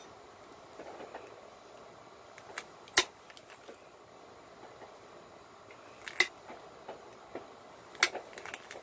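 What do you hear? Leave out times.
Pressure flaking a slab of cherry quartz with a long-handled pointed flaker.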